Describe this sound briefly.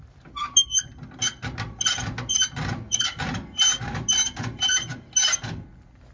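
Trailer jockey wheel being wound.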